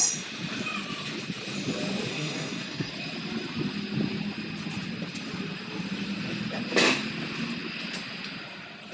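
Hand tools working on a motorcycle engine over a steady workshop background hum. A short, shrill metallic squeal comes at the start, a clank about six and a half seconds in, and a sharp click near the end.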